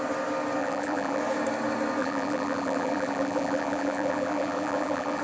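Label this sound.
oil press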